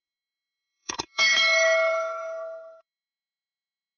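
Two short clicks, then a bell-like ding with several ringing tones. It comes about one and a half seconds in and fades away over the next second and a half.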